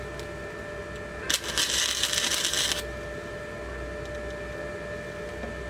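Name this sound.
MIG welder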